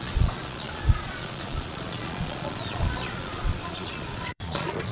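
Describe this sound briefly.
Chickens clucking and small birds chirping, over a low steady hum.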